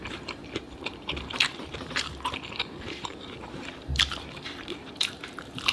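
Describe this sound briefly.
Close-miked biting and chewing of sauce-coated fried chicken drumsticks, with frequent sharp crunches of the fried breading.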